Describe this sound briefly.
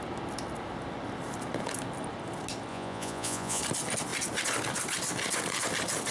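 Cats pawing and pouncing at a feather wand toy on a tatami mat: bursts of scratchy, crackly rustling as claws scrabble over the woven straw and the toy, coming in several irregular flurries with short pauses between.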